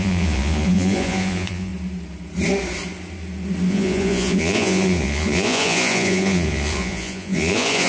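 Toyota 22R four-cylinder carbureted engine in a 1978 Hilux idling, revved in about four quick blips that rise and fall back to idle, heard through a Thrush welded muffler. Things on the truck can be heard vibrating, including an exhaust pipe held up only with wire.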